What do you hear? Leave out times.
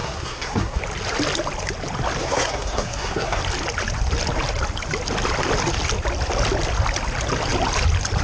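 Lake water lapping and splashing against a moving kayak's plastic hull.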